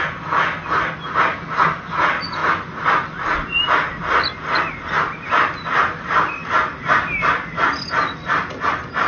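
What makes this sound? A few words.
model locomotive sound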